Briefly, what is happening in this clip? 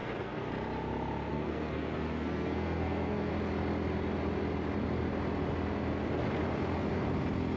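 Motorbike engine running while riding.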